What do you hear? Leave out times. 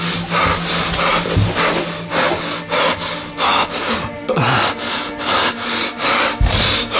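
A young man sobbing.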